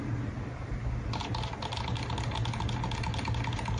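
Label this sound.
keyboard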